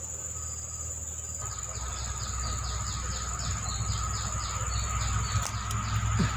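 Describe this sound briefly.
Forest insects calling.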